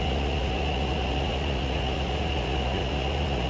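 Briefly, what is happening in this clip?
Steady low electrical hum and hiss with a thin whine, typical of a desktop computer's fan and microphone noise.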